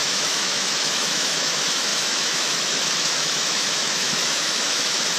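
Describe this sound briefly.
A steady, even rushing noise that starts suddenly and holds unchanged.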